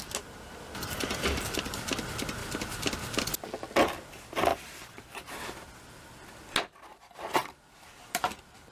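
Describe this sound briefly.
Hand work on a rusty steel fireplace frame: scattered clicks of a plastic spray bottle spritzing liquid onto a rusted bracket.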